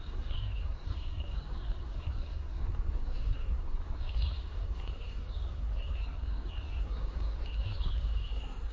unna, breitenbach areal, spring morning
a warm spring morning - vivid birds in the trees and bushes of the small private gardens near the factory halls, steps on the stony passway
soundmap nrw - social ambiences and topographic field recordings